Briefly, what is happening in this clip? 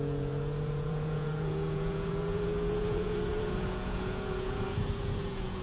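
BMW Z4 M's S54 straight-six, muffler deleted, heard from inside the cabin on track.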